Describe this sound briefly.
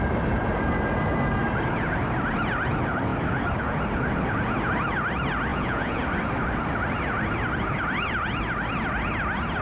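A Volvo ambulance's siren steps between tones in a repeating pattern and fades as it moves away, over traffic noise.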